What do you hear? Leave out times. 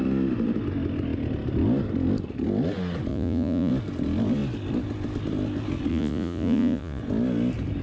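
Off-road dirt bike engine revving up and down over and over in short throttle bursts as the bike is ridden up a steep climb and over a log, with a few knocks and clatter from the bike.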